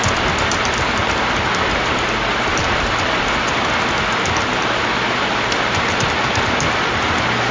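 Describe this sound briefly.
Computer keyboard typing: scattered, irregular keystrokes.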